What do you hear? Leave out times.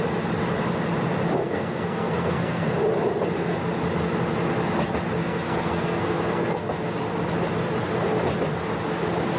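KiHa 40 diesel railcar running, heard through an open window: a steady diesel engine drone under rushing running noise, with the wheels clicking over rail joints now and then.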